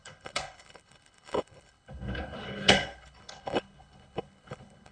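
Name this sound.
cordless drill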